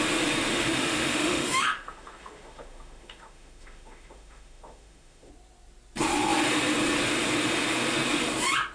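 Washing machine filling with water through its inlet solenoid valve: water rushes into the machine in two spells, the first cutting off about one and a half seconds in and the second running from about five and a half to eight and a half seconds in. Each spell ends with a brief rising whistle as the flow stops, and it is much quieter in between.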